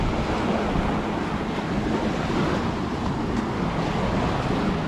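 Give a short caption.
Small waves breaking and washing up on a sandy beach in a steady wash, with wind buffeting the microphone.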